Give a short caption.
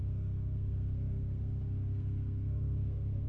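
A motor running at an even speed: a steady low hum with a few constant tones above it, without revving or change.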